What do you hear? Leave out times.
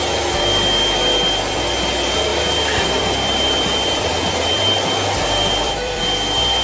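Vacuum cleaner running steadily, a constant high whine over the rush of air, as its floor nozzle is passed over a cat's fur.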